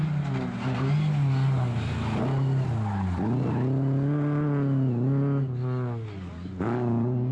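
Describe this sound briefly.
Lada 2101 rally car's four-cylinder engine driven hard.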